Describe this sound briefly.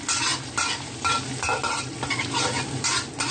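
Garlic, fish and fermented black beans sizzling in hot oil in a wok while a metal spatula stirs and scrapes them, frying until fragrant.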